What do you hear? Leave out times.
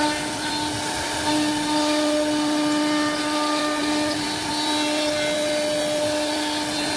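CNC router spindle running steadily at one high pitch while its bit cuts grooves into a wooden board, with the hiss of the cut underneath.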